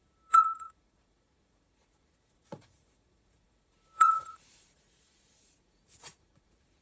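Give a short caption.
Thin PVC plastic sheet being handled and cut with scissors: rustling, crinkling and clicking snips.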